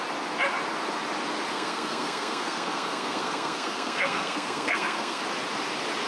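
A dog barking: two short barks near the start and another pair about four seconds later, over a steady background hiss.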